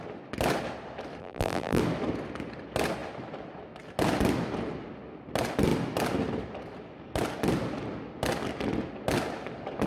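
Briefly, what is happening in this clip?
New Year's fireworks going off in rapid succession: rockets and aerial shells give many sharp bangs and crackles.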